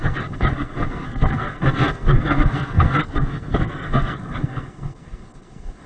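Footsteps crunching and rustling through rough grass at a brisk walk, about three steps a second, over the rumble of wind on a body-worn camera's microphone. The steps ease off about four and a half seconds in.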